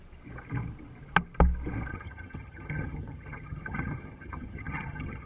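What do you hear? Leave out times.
Water sloshing and splashing along the hull and outrigger float of a two-person outrigger canoe under paddle, with a low rumble and a few sharp knocks.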